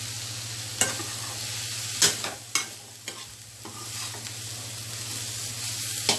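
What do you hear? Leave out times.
Steel spatula stirring and scraping cauliflower poriyal in a metal kadai, over a steady sizzle of the frying vegetables, with a few sharp clinks of the spatula against the pan.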